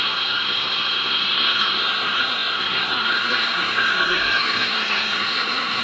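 HO-scale model trains running along the track: a steady whir of the locomotive motors and wheels on the rails, with high whining tones that shift slightly in pitch.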